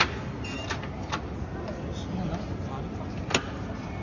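Background noise of a showroom hall, with faint voices of other visitors and three short, sharp clicks or taps.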